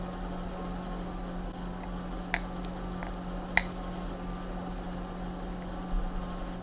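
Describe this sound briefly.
Thick chocolate cake batter pouring and being scraped from a glass mixing bowl into a round cake pan.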